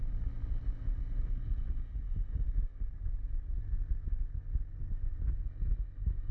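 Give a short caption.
Motorcycle engine running on the move, heard from the rider's own bike, under heavy wind rumble on the microphone.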